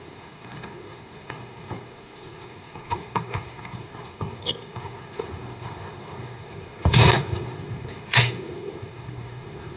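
Small clicks and handling sounds from soldering and tool work on a USB-C cable connector, with two louder short knocks about a second apart late on.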